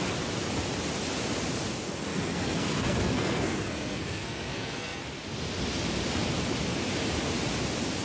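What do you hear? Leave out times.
Ocean surf breaking and washing up a sandy beach.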